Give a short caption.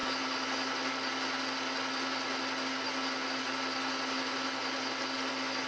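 Metal lathe running with a cross-hatch knurling tool rolling along the oiled, spinning workpiece as it feeds along the bar: a loud, steady machine hum with a constant low tone.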